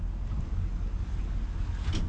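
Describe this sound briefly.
Wind buffeting the microphone over the low, steady rumble of a car driving slowly.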